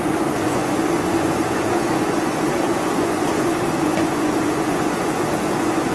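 Boeing 747-400's GE CF6 turbofans running at low taxi power, heard inside the cabin: a steady rush with a constant hum and no spool-up yet. A faint tick about four seconds in.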